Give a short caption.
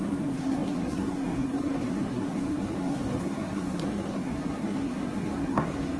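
Saffron water poured slowly from a small cup onto parboiled rice in a pot, a faint liquid trickle over a steady low hum.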